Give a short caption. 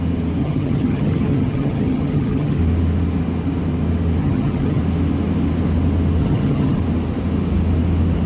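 Cabin noise of a de Havilland Canada DHC-6 Twin Otter descending on approach to land: its PT6A turboprop engines and propellers give a loud, steady drone with a deep hum, heard from inside the cabin beside the wing.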